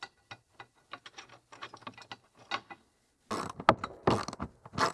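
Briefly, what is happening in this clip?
Ratchet wrench clicking as a bolt is tightened through a plastic tractor canopy roof.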